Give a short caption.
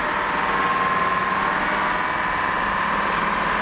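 Engine of an aircraft tow tractor running steadily as it pulls the Space Shuttle orbiter, with a steady high whine over it.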